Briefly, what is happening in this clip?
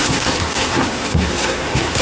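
Irregular rustling and crinkling noises, loudest in a few short bursts, with a couple of soft knocks under a steady low hum.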